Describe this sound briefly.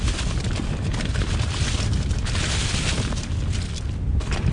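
A 2020 Specialized Pitch mountain bike descending a rough, leaf-covered dirt trail: a steady low rumble of wind on the microphone and tyres on dirt, broken by frequent knocks and rattles as the bike hits roots and rocks.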